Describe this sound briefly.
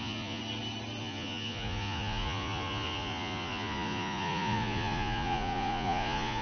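Electric drill boring holes into a wooden door for a lock, its motor whining with a pitch that sags and wavers as the bit cuts.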